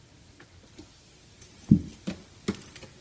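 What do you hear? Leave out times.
Bengal kittens pouncing and scrambling at a wand toy on a tile floor: scattered light taps and scuffs.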